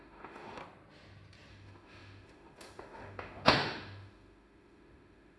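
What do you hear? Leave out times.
Cables and a small connector being handled: soft rustling and small clicks.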